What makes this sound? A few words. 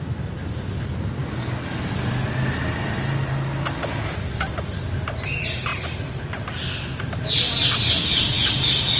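bird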